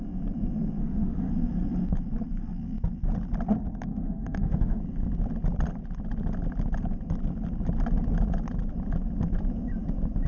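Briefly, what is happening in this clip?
Wind buffeting a GoPro's microphone at close to 30 mph and tyres rumbling over a dirt trail on a fast downhill bike ride. Frequent sharp clicks and rattles come from the bike over bumps.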